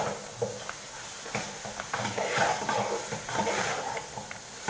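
A fork stirring and tossing instant noodles in a black plastic bowl: irregular light clicks and scrapes of the fork against the bowl, with soft noisy rustling of the noodles.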